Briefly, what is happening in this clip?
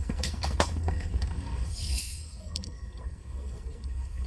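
Coca-Cola poured from a plastic bottle into a large plastic jug partly filled with cola.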